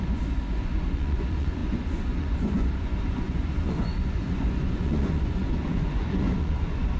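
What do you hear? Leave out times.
A JR West 221 series electric train running on the Nara Line, heard from inside the car: a steady low rumble of wheels on rail.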